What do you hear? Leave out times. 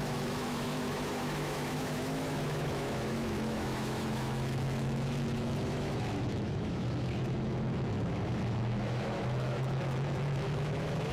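Dirt-track stock cars' engines running hard around the oval, so loud that the recording distorts.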